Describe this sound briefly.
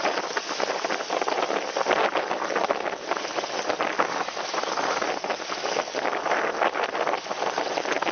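Water spray and chop splashing and rushing against a small sailing trimaran's hull as it sails fast through rough water: a dense, steady spattering hiss full of small splash clicks.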